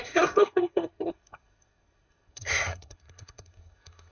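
A young woman's wordless vocal sounds for about a second, then a short burst of breath-like noise, followed by a run of faint light clicks from a computer keyboard or mouse.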